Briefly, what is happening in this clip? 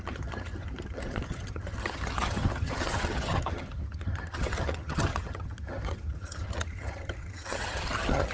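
Mountain bike ridden along a dry forest singletrack: tyres crunching over leaf litter and roots, the bike clattering over bumps in quick irregular knocks, over a steady low rumble.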